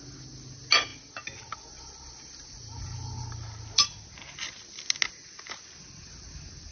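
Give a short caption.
Scattered clinks and scrapes of spoons and forks against ceramic plates and a clay serving bowl as food is dished out.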